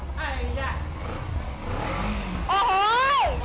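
A motorcycle engine running under a woman's speech, with a steady low hum and a brief rev about one and a half seconds in.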